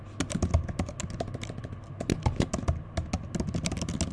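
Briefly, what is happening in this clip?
Typing on a computer keyboard.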